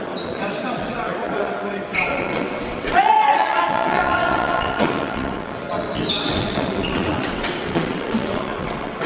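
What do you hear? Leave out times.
Sounds of an indoor floorball game echoing in a large sports hall: players' shouts and calls scattered throughout, with frequent sharp knocks of sticks and the plastic ball against the wooden floor.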